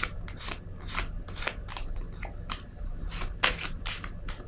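A deck of tarot cards being shuffled and handled by hand: an irregular series of soft, crisp papery snaps, about three a second.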